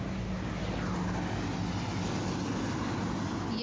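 A motor vehicle's engine humming at a steady low pitch, with road traffic noise around it.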